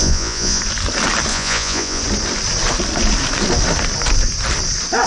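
A steady, high-pitched insect drone in the woods, over the rustle and irregular bumps of mountain-bike tyres rolling downhill across grass and dry leaf litter.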